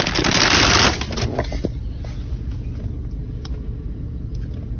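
Paper bag rustling and crinkling as a hand reaches into it, stopping about a second in; after that only a low steady hum inside the car, with a few faint clicks.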